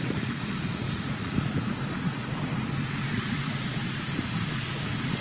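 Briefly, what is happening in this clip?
Distant tractor engine running steadily as it drives a fertilizer broadcaster across the field, heard faintly as a low hum over open-air noise, with a few faint knocks.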